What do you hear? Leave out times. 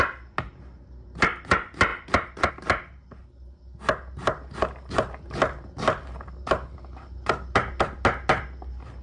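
Chef's knife dicing an onion on a wooden cutting board.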